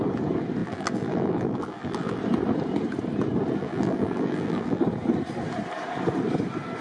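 Indistinct murmur of a group of people talking close by, no single voice standing out, with a few scattered sharp clicks.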